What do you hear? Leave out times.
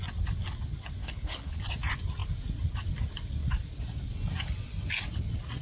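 Calves suckling from milk feeding bottles: an irregular run of short wet sucks, slurps and gulps. Wind rumbles on the microphone throughout.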